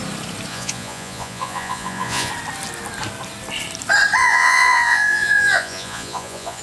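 A rooster crowing: a loud call about a second and a half long, held on one pitch, about four seconds in. A fainter crow comes a couple of seconds before it.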